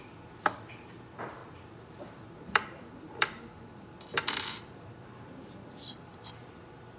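Sharp metallic clicks and clinks from handling a dismantled DC motor as its armature is drawn out of the steel housing, with a brief, brighter scraping clink about four seconds in, the loudest of them.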